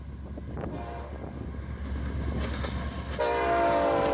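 Florida East Coast Railway freight train's lead diesel locomotive, number 102, approaching with a steady low engine rumble, then sounding its air horn, a loud chord of several notes held from about three and a half seconds in as it draws alongside.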